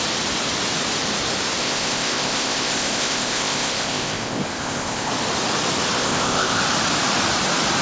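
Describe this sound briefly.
Mountain waterfall rushing steadily, a dense, even hiss of falling water.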